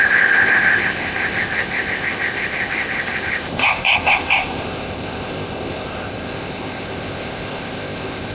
Taomi Ln., Puli Township, 埔里鎮桃米里 - Beside farmland
Beside farmland, Frogs chirping, Insects sounds, The sound of water streams
Zoom H2n MS+XY